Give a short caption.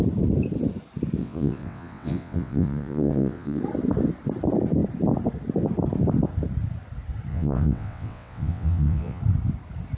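Wind buffeting the microphone in irregular gusts, a loud low rumble that comes and goes with brief lulls.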